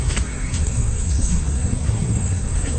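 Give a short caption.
Insects calling in one steady high-pitched tone over a low rumble.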